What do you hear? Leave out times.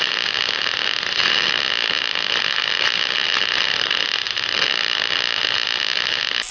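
MIG welder arc running in two long beads: a loud, steady hissing crackle.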